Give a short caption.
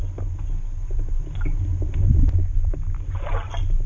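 Underwater recording: a heavy low rumble of water against the microphone, with scattered clicks and knocks from a Suick Thriller jerkbait and its metal tail as it is jerked through the water.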